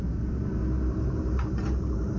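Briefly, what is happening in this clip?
Fishing boat's engine running steadily at a loud level, its pitch rising and falling a little at times, with a few sharp clanks from deck gear.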